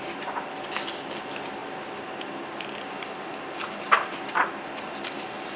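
Pages of a photobook being turned by hand: soft paper rustles, then two sharper page flicks about four seconds in, over a faint steady hum.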